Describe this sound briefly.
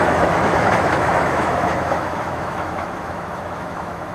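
Engine hum of a vehicle passing by.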